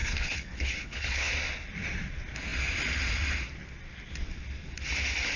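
Skis hissing and scraping over packed, chopped-up snow, rising and falling in swells through the turns, over a low wind rumble on the action camera's microphone. A sharp knock about a third of half a second in is the loudest moment.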